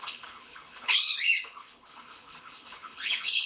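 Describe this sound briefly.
African grey parrot giving a string of short chirps, clicks and squawks, a few gliding up or down in pitch.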